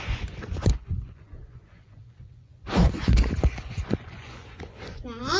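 Rustling and bumping of a phone's microphone being handled and rubbed against fabric and carpet, with a sharp click about half a second in, after which the sound cuts out completely for about two seconds. More rustles and knocks follow, and near the end a child's drawn-out, wavering vocal begins.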